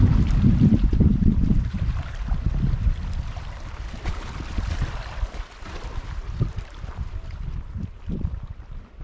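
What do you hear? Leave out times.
Small waves lapping and splashing against a rocky lakeshore.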